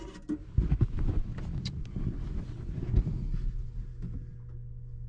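Knocks and rattles as the air handler's sheet-metal blower compartment is handled, then a steady low hum from about halfway through.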